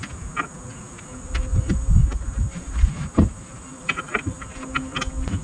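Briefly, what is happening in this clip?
A flying insect buzzing on and off, a wavering hum, over scattered clicks and knocks from the kayak being handled at a pickup's bed rails.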